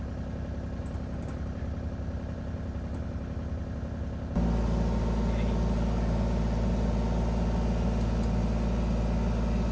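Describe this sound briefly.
An engine idling steadily, with a low even hum.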